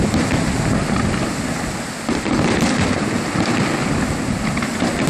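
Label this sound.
fireworks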